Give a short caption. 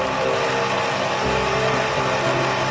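Motor-driven mini-lathe made from an old meat grinder, running steadily as it spins a steel rod and winds steel wire onto it into a coil spring.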